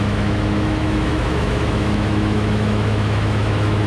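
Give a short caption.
2020 Hustler FasTrak 54-inch zero-turn mower running steadily at cutting speed, its engine and deck blades going through tall grass.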